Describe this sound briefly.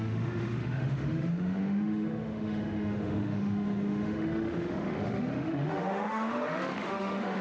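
Supercar engines revving and accelerating.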